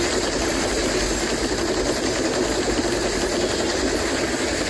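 Sustained rapid fire from a large rotary-barrel machine gun on a film soundtrack, recorded off a cinema screen: a steady, dense rattle.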